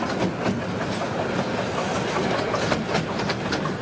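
Riding noise of a 15-inch-gauge miniature railway train in motion: a steady rumble with the wheels clicking irregularly over the rail joints.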